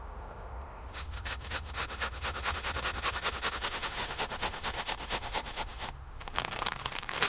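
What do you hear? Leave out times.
An onion being grated on a metal box grater.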